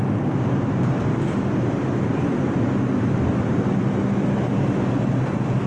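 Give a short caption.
R142 New York City subway train running through the tunnel, heard from on board: a loud, steady rumble.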